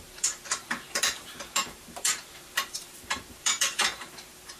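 Ratchet wrench clicking in short, irregular strokes as bolts on a theater seat's metal mounting bracket are tightened; the clicks stop about four seconds in.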